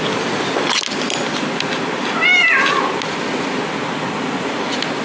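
Domestic cat giving one short trilling meow about two and a half seconds in, its pitch rising and then dropping away. Several sharp clicks come before it, the loudest about a second in.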